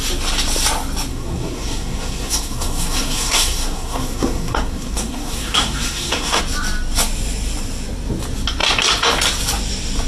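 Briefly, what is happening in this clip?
Sketchbook pages being turned by hand: faint paper rustles and flicks.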